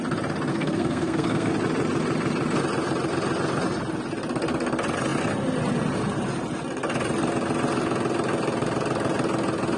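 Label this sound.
tractor engine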